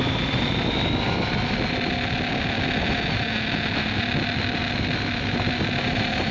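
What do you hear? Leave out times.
Motorcycle engine heard from on board while riding through curves.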